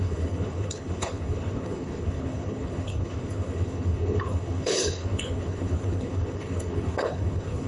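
Metal spoon clinking and scraping against a ceramic plate, a handful of short knocks with the loudest about five seconds in.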